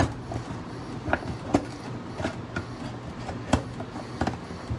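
An emptied cardboard trading-card box being handled by gloved hands, giving a few scattered light knocks and taps of cardboard, about six in all.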